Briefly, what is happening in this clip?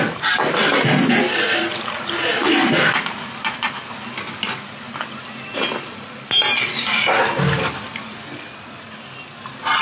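A metal slotted spoon scraping and knocking against a metal kadhai as fried maida namkeen pieces are scooped out of hot oil.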